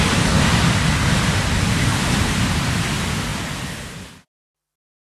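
Twin-engine jet airliner taking off: a steady rush of engine noise with a deep rumble. It fades from about three seconds in and cuts off to silence just after four seconds.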